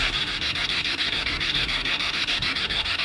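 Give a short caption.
Steady hiss of static from a handheld portable radio with its antenna up, used as a spirit box to listen for voices.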